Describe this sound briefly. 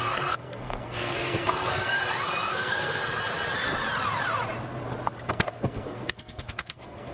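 Electric stand mixer running with its wire whisk beating a foam in a steel bowl: a steady whirring with a motor whine that rises as the speed goes up and falls again as it slows.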